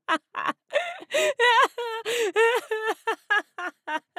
Sound effects > Human sounds and actions
Title: Happy Fun Laugh – Real Voice (No FX) Description: A natural, joyful human laugh recorded with warmth and clarity. Captured using a RØDE NT1 microphone, Focusrite Scarlett interface, and recorded in Adobe Audition, with no added effects.